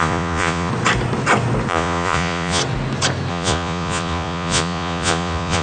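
Hand ratchet with a 10 mm socket clicking in short, even strokes, about two clicks a second, while loosening a headlight mounting bolt; the clicks grow fainter in the second half.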